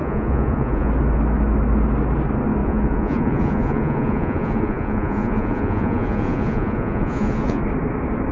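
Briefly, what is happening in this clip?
Crompton Greaves Three Star 48-inch three-blade ceiling fan running at speed: a steady rush of moving air over a low, even motor hum.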